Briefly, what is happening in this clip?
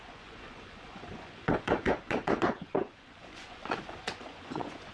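Wooden mallet knocking a bundle of thin laminated wood strips down into a curved bending form, in bursts of several quick blows with pauses between.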